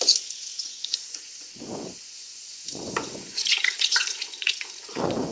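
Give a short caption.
Chopped garlic sizzling steadily in hot oil in a pot, with a few short swishes as a spatula stirs it, about three in all.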